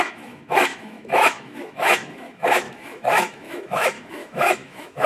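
A hand saw cutting wood in steady, even strokes, about three every two seconds.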